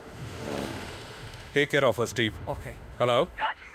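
People speaking in short phrases of film dialogue from about two seconds in. Before the talk there is a brief hum that falls in pitch.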